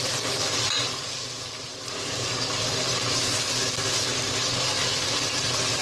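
Ginger-garlic paste, onions and green chillies sizzling in hot oil as they are stirred and fried with a steel spoon in a pan. About a second in, the spoon clinks once sharply against the pan, and the sizzle quietens for a moment before picking back up.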